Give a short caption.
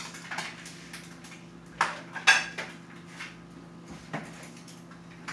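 Steady hum of an aquarium air pump driving a sponge filter, with irregular sharp clicks and pops scattered throughout.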